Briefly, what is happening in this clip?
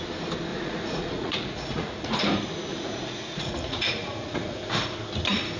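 Oil-filter production machinery running, with a steady hum and frequent sharp clinks of stamped metal filter end plates knocking together and sliding along the line.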